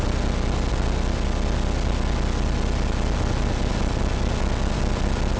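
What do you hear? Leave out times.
Loud, steady engine and wind rumble recorded from a moving vehicle, distorted and unchanging throughout.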